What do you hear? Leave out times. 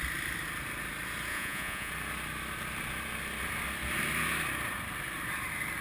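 Dirt bike engine heard from on board while riding a trail.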